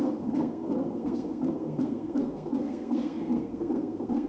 Iglesias CI, Italia - battiti di vita
reparto ostetricia ginecologia S. Barbara - tracciato - Tracce di vita
Iglesias Carbonia-Iglesias, Italy, 6 December 2011